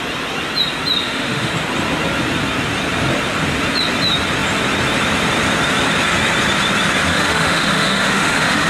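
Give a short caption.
Class 450 Desiro electric multiple unit running into the station and slowing: wheel and running noise grows louder as it nears, with an electric whine that falls in pitch.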